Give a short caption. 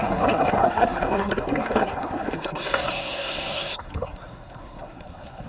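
A scuba diver breathing through a regulator underwater. There are three long bursts of exhaled bubbles, each ending in a short high hiss.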